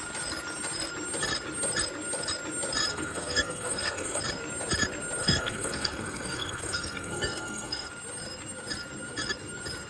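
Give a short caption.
Fully automatic KF94 mask making machine running: a fast, even mechanical clatter as its stations cycle, over a steady high tone.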